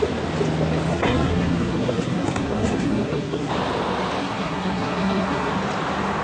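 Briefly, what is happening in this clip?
A small yellow narrow-gauge rail trolley being pushed by hand.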